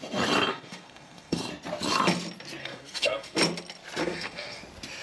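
Footsteps, with knocks and clinks from a long galvanised steel angle-iron lintel being carried by two people. The sounds come as a string of separate irregular bumps.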